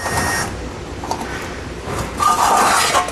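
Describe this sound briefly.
Cordless power tool with a 10 mm socket running in several short bursts as it backs out the bolts holding the truck's heat shield, mixed with clanks and scraping as the loosened heat shield is handled and pulled free.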